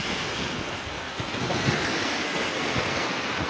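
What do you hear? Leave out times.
Steady rushing and hissing of churned water in the wake of a sailboat moving fast under sail, with some wind on the microphone.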